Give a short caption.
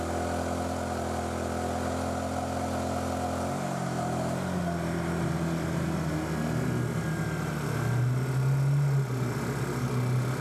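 Small portable inverter generator's engine running steadily.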